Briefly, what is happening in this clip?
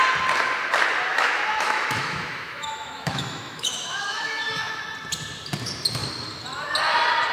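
Indoor volleyball match: the ball is struck and hits the court again and again, with shouting and voices ringing through the sports hall.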